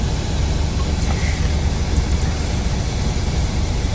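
Steady low rumble of a Ford Mustang convertible idling, heard from inside its cabin.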